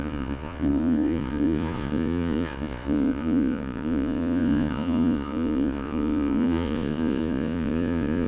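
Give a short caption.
Enduro motorcycle engine revving up and down over and over, the throttle worked in short bursts as it crawls through a technical rocky section.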